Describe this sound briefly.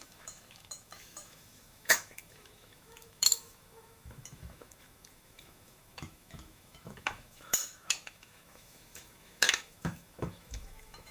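Fork and spoon clinking and scraping against a ceramic plate during a meal: irregular sharp clinks, a few dozen, with quiet gaps between.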